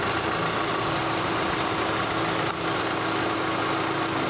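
Car engine idling steadily, heard with the hood open. It is left running warm so the fresh coolant circulates through the cooling system.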